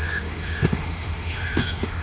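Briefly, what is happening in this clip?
Insects keep up a steady high-pitched trill, with a few faint chirps and a low steady hum underneath.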